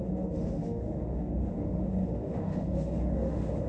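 Steady low rumble of an elevator car travelling in a deep shaft, heard from inside the car.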